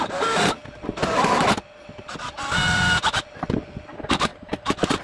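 Three short runs of a small electric motor, each under a second and carrying a steady whine, followed by a few light clicks and knocks.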